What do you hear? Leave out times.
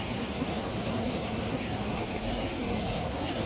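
Marsh ambience: a continuous chorus of distant animal calls under a steady high-pitched whine.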